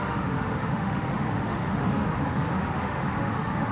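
Steady road noise of a car cruising on a highway, heard from inside the cabin: a low, even hum of tyres and engine.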